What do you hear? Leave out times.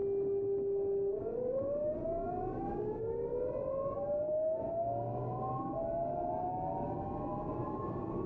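GEC Alsthom GTO-VVVF traction inverter of a Seoul 8000-series electric train whining under acceleration.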